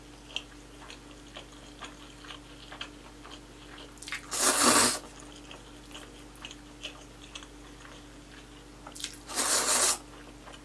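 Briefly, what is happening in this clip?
Close-miked eating of spicy cold noodles.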